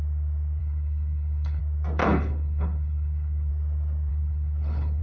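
PVC pipe and fittings being handled and fitted together: a few light knocks and one sharp plastic clack about two seconds in, over a steady low hum.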